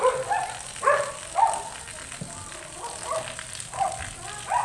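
A dog barking: several short barks at uneven intervals.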